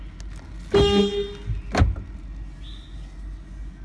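Toyota Fortuner gives a short beep about a second in, then a sharp click about a second later. These are the car's confirmation signals during manual programming of its remote key.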